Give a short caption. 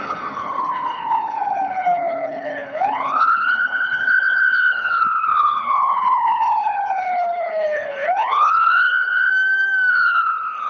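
LAFD emergency vehicle siren sounding a wail.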